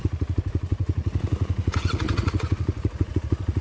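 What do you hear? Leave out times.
Dirt-bike engine running at low revs with a fast, even beat of firing pulses and a few knocks along the way.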